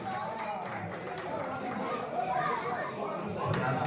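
Indistinct chatter: several people talking at once in the background, with no single voice standing out.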